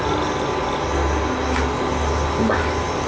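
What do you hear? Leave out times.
Steady hiss of a chocolate pancake cooking on a nonstick pan.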